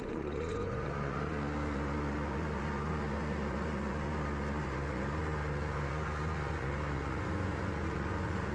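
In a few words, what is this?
lawn mower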